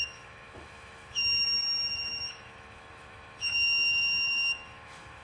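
Handheld pump-suction formaldehyde detector's alarm beeping: long high-pitched beeps, each about a second long, repeating about every two seconds. The formaldehyde reading is above the detector's set alarm point.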